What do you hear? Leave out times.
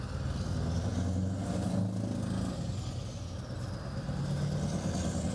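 The 16-litre V8 of a Scania 164L 580 with open exhaust pipes, heard from inside the cab on the move. The deep engine note pulls hard several times, dropping back briefly between pulls, and a high turbo whistle rises and falls with each pull.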